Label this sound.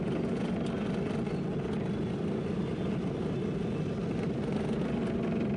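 car interior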